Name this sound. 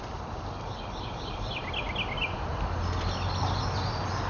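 bird bathing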